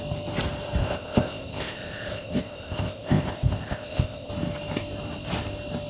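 Hands kneading soft dough on a countertop, with irregular soft thumps and rubbing as the dough is pushed, folded and pressed down. A faint steady hum lies under it.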